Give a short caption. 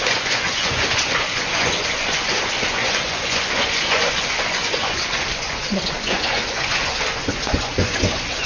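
Kitchen knives scraping the kernels off ears of fresh corn, the loose kernels falling into plastic basins as scattered clicks and taps over a steady background hiss.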